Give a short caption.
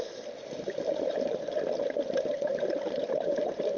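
Scuba diver breathing through a regulator underwater, five breaths in all. Each breath is a short hiss of inhaling.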